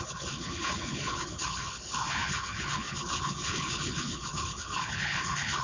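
Sharpie fine-point felt-tip marker scratching across paper in rapid back-and-forth strokes as it colours in a solid black area.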